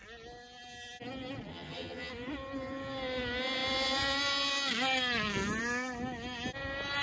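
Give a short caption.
29cc two-stroke gasoline engine of an RC speedboat running at high revs, its note rising and falling as the boat speeds about.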